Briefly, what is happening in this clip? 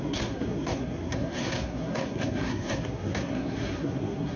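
Potato being sliced on a mandoline slicer.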